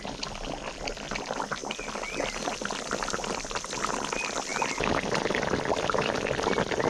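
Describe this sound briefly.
Pork curry boiling hard in a wok over a wood fire.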